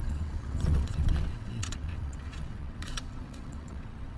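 Car driving, heard from inside: a steady low rumble of engine and road noise that swells briefly about a second in, with a few short ticks of something rattling.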